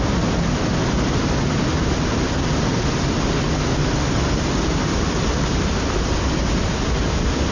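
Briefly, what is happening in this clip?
Mountain stream rushing over granite cascades and small waterfalls.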